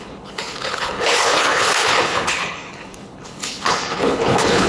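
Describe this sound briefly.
Cardboard toy box being opened and its plastic insert tray pulled out, rustling and scraping in several bursts with a few knocks.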